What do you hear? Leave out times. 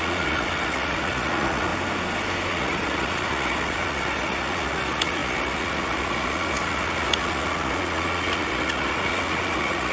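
Steady low drone of ship engines, a harbour tug working against the hull of a large container ship, over a constant rushing noise.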